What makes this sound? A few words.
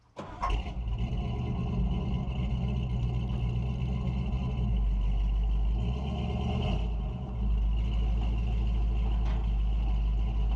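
truck exhaust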